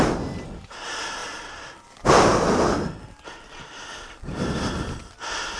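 Heavy breathing close to the microphone: four loud, rushing breaths about two seconds apart.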